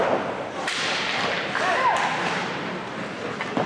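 Ice hockey in play: skate blades scraping and hissing across the ice, with a few sharp clacks of hockey sticks.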